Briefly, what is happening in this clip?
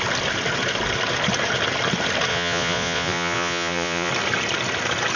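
Spring water running and splashing down a rocky stream channel: a steady, unbroken rush of water. The spring is flowing unusually strongly after a wet year.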